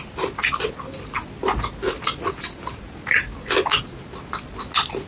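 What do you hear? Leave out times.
Close-miked chewing and mouth sounds of a man eating fish curry and rice by hand: a steady run of small clicks and smacks.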